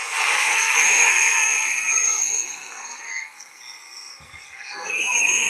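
xCool cordless handheld vacuum cleaner running with its crevice tool: a high, slightly wavering motor whine over a rush of suction air. The air noise is loud at first, drops in the middle and swells again near the end as the nozzle is worked along the couch seams.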